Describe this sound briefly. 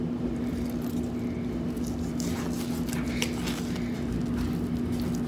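Knife slicing a fillet off a perch on a cutting surface: faint scattered clicks and scrapes of the blade through flesh and against bone, with a steady low hum underneath.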